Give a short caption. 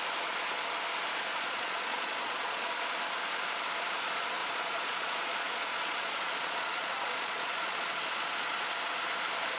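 Single-engine light aircraft's engine and propeller droning steadily, heard from inside the cockpit, at approach power during the descent to land.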